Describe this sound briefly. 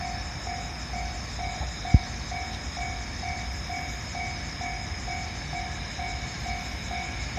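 Japanese railway crossing bell clanging in a steady, fast repeating rhythm, while a train passes through the crossing.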